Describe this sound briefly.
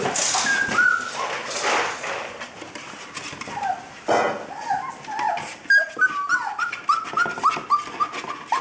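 Puppies whining and whimpering in short, high-pitched calls that rise and fall, one after another, with scattered knocks and scratching.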